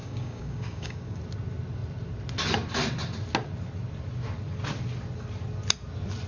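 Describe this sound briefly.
A knife and gloved hands working a fish on a plastic cutting board while filleting it, giving scattered soft knocks and scrapes.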